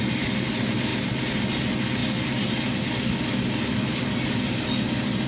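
Steady hiss of a trimming tool shaving clay from a thin porcelain cup turning on an electric potter's wheel, over the steady hum of the wheel's motor.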